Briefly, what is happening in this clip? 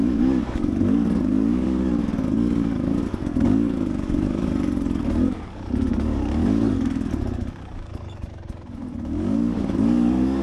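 Dirt bike engine running under load, its revs rising and falling over and over as the throttle is worked.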